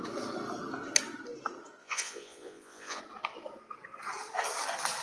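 A few sharp, scattered clicks and crackles over a soft rustling hiss. The hiss drops away for a couple of seconds in the middle and comes back near the end.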